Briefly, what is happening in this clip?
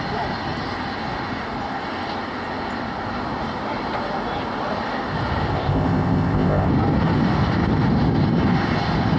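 LMS Royal Scot class steam locomotive standing at the platform, simmering: a steady rumble and hiss that swells louder several times.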